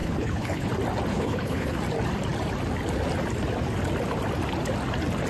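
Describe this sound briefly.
Steady rushing of a fast-flowing river's current.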